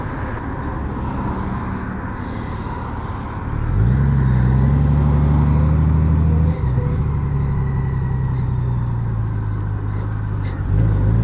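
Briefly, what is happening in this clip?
Honda Gold Wing flat-six engine running under way, with road and wind noise.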